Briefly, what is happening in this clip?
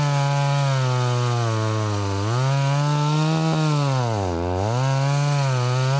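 Chainsaw running at high revs and cutting, its pitch sagging and recovering again and again under load.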